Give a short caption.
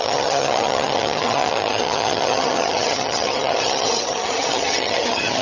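CSX freight train of autorack cars rolling past on a curve, steel wheels squealing against the rails over the steady rumble and clatter of the cars.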